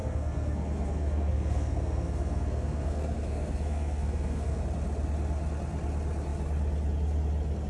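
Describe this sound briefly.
An engine on board the fishing boat, running steadily with a constant low hum that does not rev up or down.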